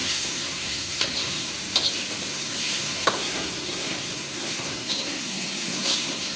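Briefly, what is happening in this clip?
Chicken, carrot strips, onion and garlic sizzling in oil in a steel wok as they are stir-fried, with a metal spatula scraping and clinking against the pan at irregular moments.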